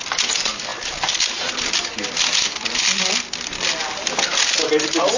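A 5x5 Rubik's cube's plastic layers being twisted rapidly by hand: a quick, irregular run of sharp clicks and clacks as the slices turn.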